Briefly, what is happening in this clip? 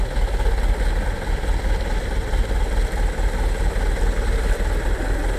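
Truck diesel engine running slowly as a loaded Mitsubishi light truck works through deep mud.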